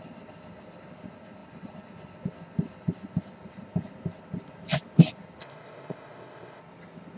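Pencil lead scratching on paper in short repeated strokes as the circle is drawn, about three strokes a second. Two louder scrapes come about four and a half seconds in.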